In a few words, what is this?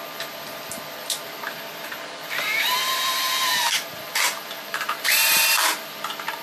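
cordless drill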